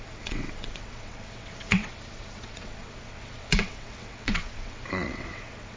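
Computer keyboard keys pressed now and then: six or so sharp separate clicks, irregularly spaced, over a steady low hum.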